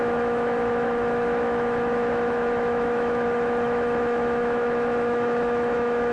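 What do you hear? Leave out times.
Steady whine of a small FPV flying wing's brushless motor and pusher propeller at constant cruise throttle, heard from on board over wind noise.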